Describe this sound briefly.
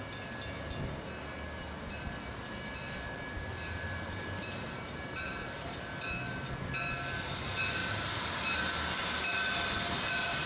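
Metra commuter train of bilevel gallery cars rolling along the track, its rumble growing steadily louder as it nears.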